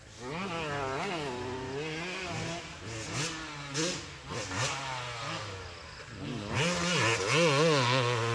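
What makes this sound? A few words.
dirt bike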